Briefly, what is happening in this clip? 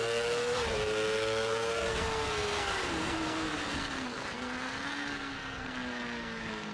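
Motorcycle engine at speed, with wind rushing past. It revs up in pitch under acceleration.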